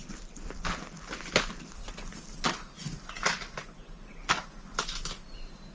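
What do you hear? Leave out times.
A Great Pyrenees chewing cabbage leaves and stems.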